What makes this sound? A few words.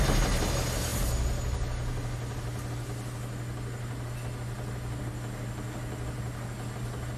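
washing machine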